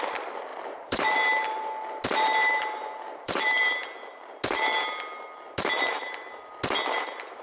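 Glock 23 .40 S&W pistol fired slow and steady, about eight shots roughly a second apart. Each shot is followed by a ringing tone that dies away within about a second.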